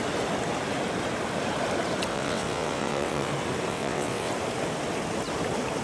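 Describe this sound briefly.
Shallow mountain stream rushing steadily over stones.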